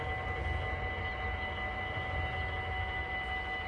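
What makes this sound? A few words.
train horn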